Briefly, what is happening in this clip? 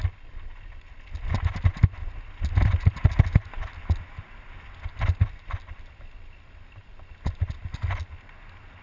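Mountain bike running down a rough dirt downhill trail, heard through a head-mounted action camera's microphone: rushing wind, tyre noise and the bike rattling.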